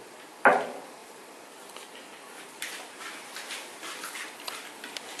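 Handling noise from small hand tools and iPad parts on a workbench: one sharp knock under a second in, then scattered light clicks and taps.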